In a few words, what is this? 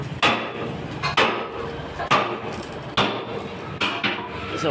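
hammer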